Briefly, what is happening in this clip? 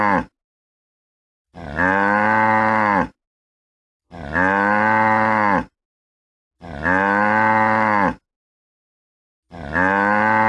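A cow mooing.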